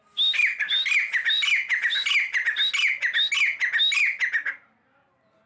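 Grey francolin calling: a rapid run of about eight loud repeated phrases, each a high note that drops into lower notes, then it stops.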